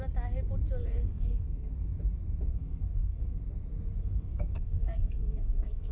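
Low, steady rumble of a car moving along a road, heard from inside. Voices come in briefly in the first second and again near the end.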